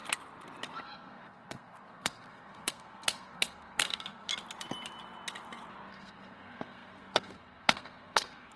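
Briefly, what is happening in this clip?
Hatchet splitting dry kindling sticks on concrete.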